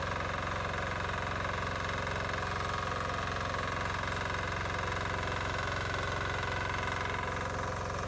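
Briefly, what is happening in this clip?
Weima BSR 1100 BE rotary tiller's 12 hp single-cylinder diesel engine running steadily under load as its tines churn the soil.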